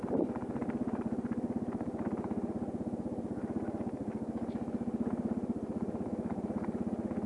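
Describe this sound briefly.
Kawasaki KLR 650's single-cylinder four-stroke engine running steadily as the bike rides a rocky dirt trail.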